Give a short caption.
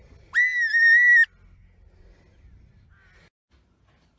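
A ground squirrel giving loud, high whistled alarm calls.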